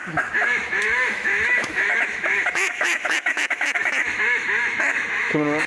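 Hand-blown mallard duck calls: a quick run of short quacks and chatter, several notes a second, with a louder drawn-out note near the end.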